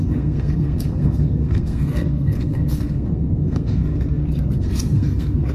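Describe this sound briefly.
A person chewing crunchy food close to the microphone, green papaya salad and raw vegetables, with many short, irregular crisp crunches over a steady low hum.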